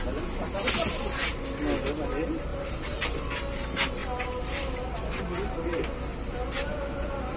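Coach bus cabin in slow traffic: the engine drones low and steady, with a short burst of air hiss about half a second in and scattered clicks and rattles.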